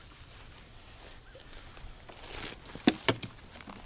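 Wind rumbling on the microphone, with a rustle and then two sharp knocks about three seconds in as a caught pike is handled at the landing net in a kayak.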